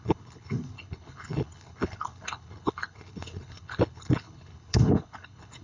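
Someone chewing gum close to the microphone: soft, irregular mouth clicks and crunches. One louder knock about four and a half seconds in.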